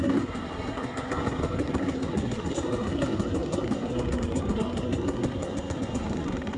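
Two-stroke Husqvarna enduro dirt bike engine idling with a rapid, even beat after pulling up, with other dirt bikes idling close by. The engine sound drops away sharply near the end.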